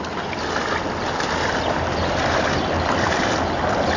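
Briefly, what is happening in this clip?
Flowing river water and splashing around the legs of an angler wading in the shallows.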